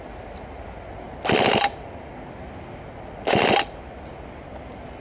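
Airsoft rifle firing two short full-auto bursts of rapid clicking shots, each about a third of a second long, the second about two seconds after the first.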